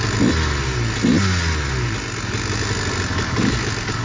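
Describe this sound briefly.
Dirt bike engine running under way on a gravel road, revs rising and falling through throttle and gear changes, with a steady rough rattle of ride noise underneath.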